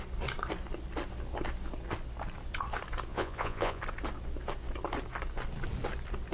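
A person chewing a mouthful of food with lips closed, close to the microphone: a run of irregular wet mouth clicks and crunches, several a second.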